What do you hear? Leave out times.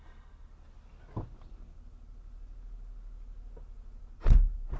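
Dull thumps and knocks picked up inside a stationary car.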